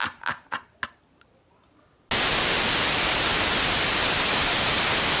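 A man laughing, about four bursts a second, fading out over about a second and a half. After a short pause comes a loud, steady hiss of TV static.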